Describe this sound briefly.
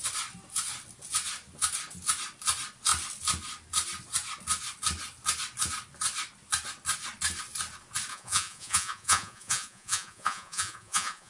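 Chef's knife chopping green onions on a plastic cutting board.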